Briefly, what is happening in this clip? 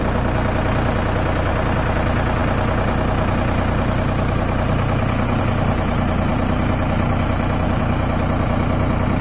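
Sonalika DI-47 RX tractor's diesel engine running at idle.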